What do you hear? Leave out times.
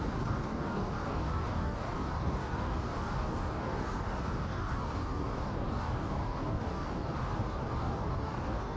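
Steady driving noise of a car cruising on a two-lane highway: tyre roar and wind rushing over the microphone, even throughout, with no change in speed.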